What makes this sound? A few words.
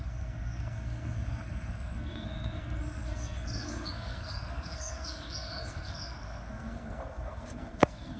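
birds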